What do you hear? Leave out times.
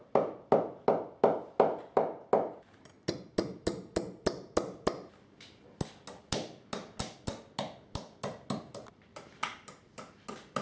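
Shoemaker's hammer driving tacks through a leather upper into a wooden shoe last while lasting the shoe.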